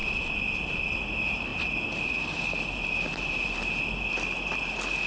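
Crickets chirping in a steady, unbroken high trill, with a few faint clicks, the sharpest a little past the middle.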